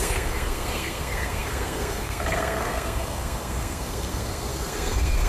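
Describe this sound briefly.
Woodland ambience: faint distant birdsong, a few short high whistled notes and calls over a steady outdoor hiss.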